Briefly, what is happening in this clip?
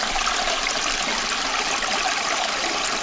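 Flowing stream water, a steady rushing trickle with no change over the whole stretch.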